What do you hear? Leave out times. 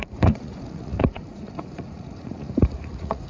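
Steady rain hissing during a thunderstorm.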